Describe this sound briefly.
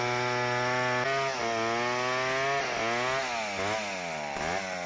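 Stihl 070 two-stroke chainsaw running at full throttle under load, ripping lengthwise down a log in a freehand milling cut, its pitch holding steady with small dips.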